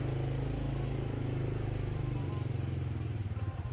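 Small motorbike engine running as the bike is ridden through an alley, a steady low hum; about two and a half seconds in the engine note changes and turns choppier.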